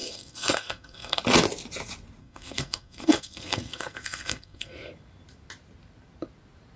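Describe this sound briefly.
Brown packing tape being pulled off the roll, torn and pressed down onto card and mount board.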